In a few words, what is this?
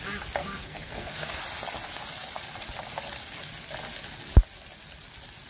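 frying food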